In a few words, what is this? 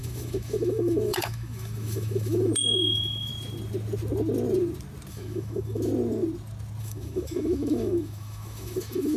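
pigeon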